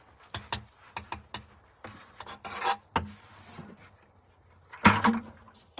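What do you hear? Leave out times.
Composted chicken manure tipped from a plastic bucket into a steel cement mixer drum: the bucket scraping and rubbing on the drum's rim.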